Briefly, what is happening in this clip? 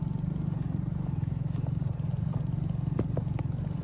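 Motorcycle engine running steadily at low revs while riding over a rough, rocky dirt track, with scattered sharp knocks and rattles from the bumps.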